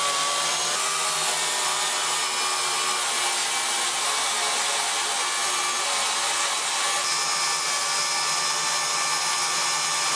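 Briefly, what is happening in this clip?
Electric chainsaw in an Alaskan chainsaw mill, ripping lengthwise through a sweet chestnut log: a steady, loud motor whine over the noise of the chain cutting.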